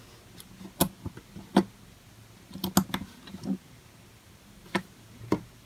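Plastic Lego bricks clicking and knocking as a small brick-built car is handled, pressed together and set down on a mat: a dozen or so irregular sharp clicks, with a quick cluster about two and a half seconds in.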